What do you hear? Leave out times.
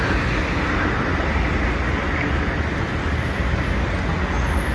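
Steady rumble of passing road traffic, with low engine noise that swells and fades.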